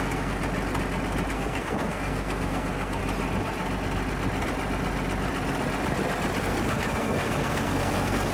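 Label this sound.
tractor engine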